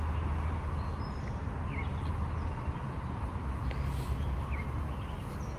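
Outdoor ambience: a steady low rumble of wind on the microphone, with two faint, short bird chirps, about one and a half seconds in and about four and a half seconds in.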